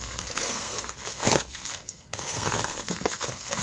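Plastic packaging crinkling and rustling in uneven spurts as a mailer bag is handled and clear zip-lock bags are pulled out of it, with a short pause a little after two seconds.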